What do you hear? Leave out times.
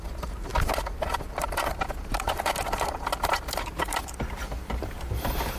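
Light plastic clicks and rattles from wiring-harness connectors being worked free from the back of a Toyota 4Runner factory head unit, with a small flathead screwdriver pressing their release tabs.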